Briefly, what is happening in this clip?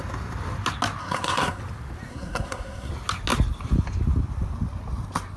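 Skateboard tricks on concrete.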